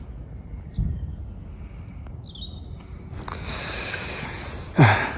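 Outdoor background noise with a few short, high bird chirps, a soft thump about a second in, and near the end a brief loud breathy sound falling in pitch.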